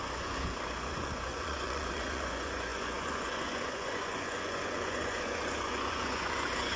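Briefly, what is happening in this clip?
Heavy truck diesel engine idling steadily, a constant low hum.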